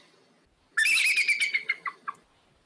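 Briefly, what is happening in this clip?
Recording of a bald eagle calling. It gives three bursts of high, thin chattering whistles.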